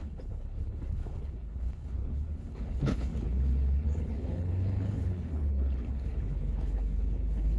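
A vehicle driving slowly along a concrete road, heard from on board as a steady low rumble of engine and road noise, with one short sharp knock about two and a half seconds in.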